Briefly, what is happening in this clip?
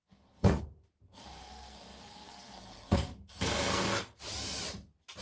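Parkside cordless drill-driver running in many short bursts as it drives screws into OSB panelling, its motor whine rising and falling in pitch and stopping and starting abruptly, with a few sharp knocks in between.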